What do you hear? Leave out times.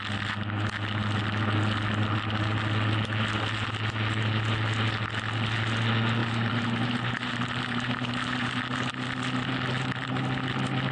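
Motorcycle engine pulling at motorway speed, its pitch slowly rising.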